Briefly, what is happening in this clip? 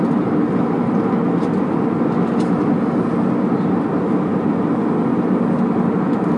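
Steady engine and airflow noise inside the cabin of an Airbus A321 airliner at altitude, an even rushing din with a faint steady hum in it.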